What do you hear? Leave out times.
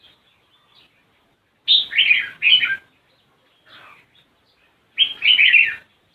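Red-whiskered bulbul singing.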